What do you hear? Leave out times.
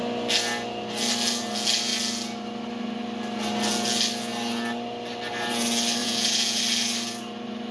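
Table saw running with a steady hum, ripping a wooden slab lengthwise in three stretches of loud hissing cutting.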